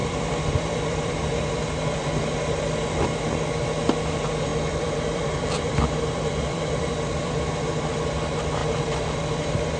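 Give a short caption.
A steady low machine hum, like a motor or fan running without change, with a few faint clicks and taps on top.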